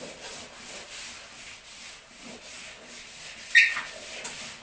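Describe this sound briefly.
Handheld eraser scrubbing across a whiteboard, a faint steady rubbing broken by about four short squeaks.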